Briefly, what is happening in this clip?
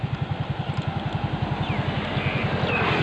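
Motorcycle engine idling with a steady, even low putter.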